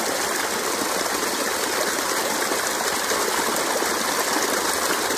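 Creek water rushing steadily down small rock cascades.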